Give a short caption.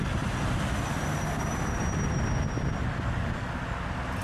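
A vehicle engine running, a steady low rumble, under wind noise on the microphone.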